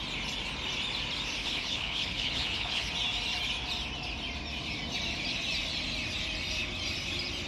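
A dense chorus of many small birds chirping all at once without pause: a flock settling into the trees to roost at dusk. A low steady rumble runs underneath.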